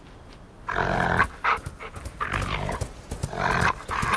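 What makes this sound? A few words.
dog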